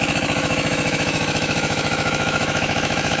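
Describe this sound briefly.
Small engine of a water pump running at a steady speed with a fast, even beat.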